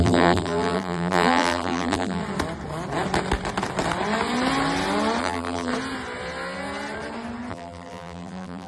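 Drag-race cars, among them a 1987 Honda CRX, revving in short rising-and-falling blips at the start line. About four seconds in they launch and pull up through the gears, each gear a longer rising note that drops at the shift, and the sound fades as they run away down the track.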